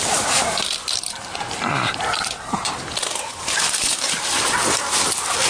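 Footsteps brushing and crunching through field grass while someone walks quickly, with crackling handling noise from a handheld camera.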